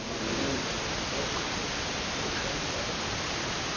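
Steady, even background hiss with no distinct events in it.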